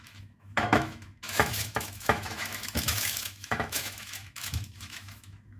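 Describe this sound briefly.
A spatula scrapes brownie batter out of a stainless steel mixing bowl, with the bowl clattering and knocking against the baking sheet several times.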